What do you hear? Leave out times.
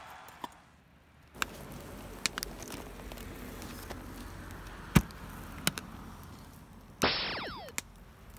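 Wood fire burning in a small folding fire grill, crackling with scattered sharp pops.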